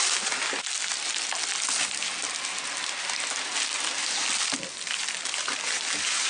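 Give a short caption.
Clear plastic stretch wrap crinkling and crackling in an irregular run as it is pulled off a cardboard box.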